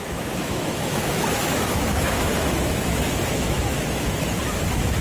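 Sea surf breaking and washing through shallow water, a steady rush that swells about one and a half seconds in, with wind rumbling on the microphone.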